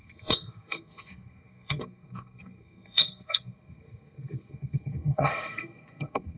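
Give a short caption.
Adjustable steel wrench clicking and clinking against the fill nipple and regulator body of a paintball HPA tank as it is set on and turned to loosen the tight fitting: scattered sharp metal clicks.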